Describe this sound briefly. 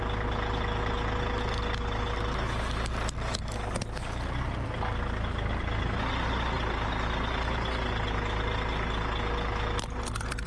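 Vehicle engine running close by with a steady low rumble as the tyres roll over small objects. Several sharp cracks and crunches come through as plastic and shell break under the wheels.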